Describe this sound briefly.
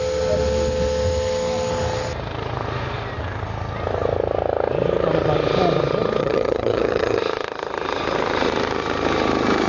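Helicopters flying close by: rotor noise with a steady high turbine whine, cut together from several shots so that the sound changes abruptly a few times.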